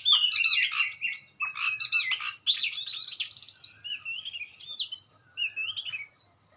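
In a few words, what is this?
magpie-robin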